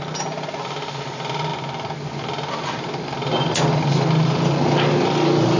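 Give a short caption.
Hammer striking a steel punch held on an anvil.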